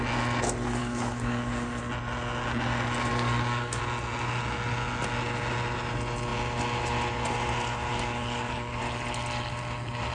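Live mains-powered circuit board of a TV converter box lying in salt water, giving a steady low electrical hum with a sizzling hiss and a few small crackles as current passes through the water.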